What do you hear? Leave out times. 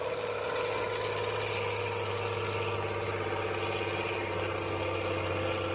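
Six-wheeled off-road trial truck's engine running hard under load as the truck climbs a steep dirt slope, its pitch holding steady.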